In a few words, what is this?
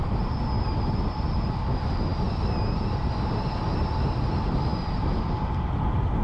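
wind noise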